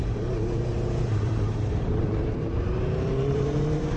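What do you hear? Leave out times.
Honda motorcycle engine pulling under way under heavy wind rush, its pitch climbing several times as it accelerates.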